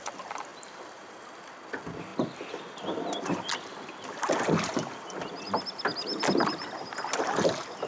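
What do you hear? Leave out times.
Water splashing and slapping against the hull of a small boat in irregular strokes. The outboard motor is not running.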